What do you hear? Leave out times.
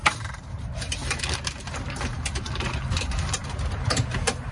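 Bungee cord hooks clicking and knocking against metal as cords are stretched over a bucket toilet and hooked in place, a few sharp clicks spread through.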